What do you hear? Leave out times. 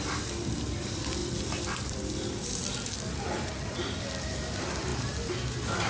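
Steak and shrimp sizzling on a hot Korean BBQ tabletop grill, with metal tongs scraping and clicking against the grill as the steak is moved and lifted.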